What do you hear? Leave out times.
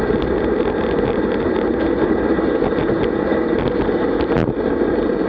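Steady rush of wind over a bicycle-mounted camera's microphone and tyre noise from a road bike riding fast on asphalt.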